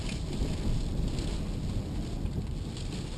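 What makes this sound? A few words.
wind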